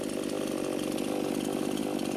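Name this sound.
chainsaw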